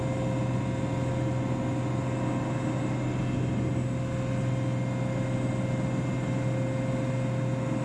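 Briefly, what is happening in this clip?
Passenger motorboat's engine running steadily under way, a continuous low drone.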